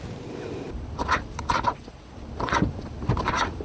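Serrated knife cutting grape tomatoes into quarters, the blade tapping faintly and irregularly on a plastic cutting board, often two taps close together.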